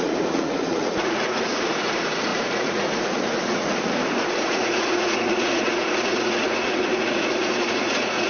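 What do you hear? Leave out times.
Railcars of a work train rolling along the track, heard close beside the wheels: a steady rumble of steel wheels on rail with clacking.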